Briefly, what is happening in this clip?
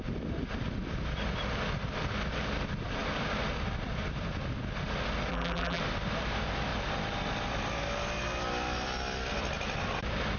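Engine of a Holmatro hydraulic rescue power unit running steadily, powering the hydraulic cutting and spreading tools during an extrication.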